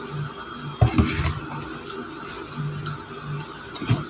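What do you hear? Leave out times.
Eating sounds: a metal fork working spaghetti in a paper takeaway box and the box being handled. There are a few short clicks and wet, rustling noises.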